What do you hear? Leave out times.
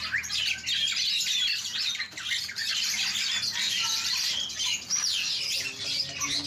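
Black-collared starlings (jalak hongkong) calling in a cage: a dense, unbroken stream of harsh squawks and chatter.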